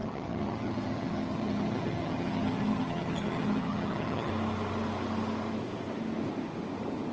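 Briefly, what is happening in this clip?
DB class 648 (Alstom Coradia LINT 41) diesel multiple unit pulling out.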